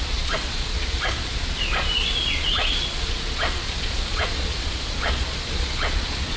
Bird sounds, Morning road in the mountains
Nantou County, Puli Township, 水上巷, 26 March 2016, 06:15